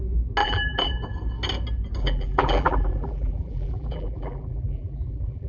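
Stoneware bowls clinking against each other as a bowl is set back onto a stack: about half a dozen sharp, ringing clinks over two and a half seconds, starting about half a second in, then faint handling.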